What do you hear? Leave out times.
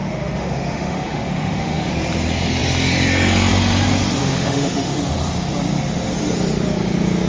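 Road noise from a moving vehicle, a steady engine hum and tyre noise on a wet road.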